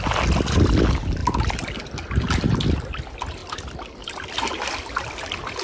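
Gusts of wind buffeting the microphone, the strongest about half a second in and again about two and a half seconds in, over small waves lapping at a rocky lakeshore.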